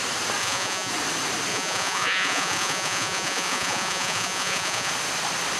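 Steady hiss of forest outdoor ambience with a thin, steady high whine, broken about two seconds in by one short, sharp high call.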